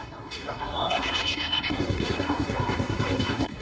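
A motor vehicle passing through a talking crowd: a short horn toot about a second in, then its engine running with a rapid, steady beat for about two seconds.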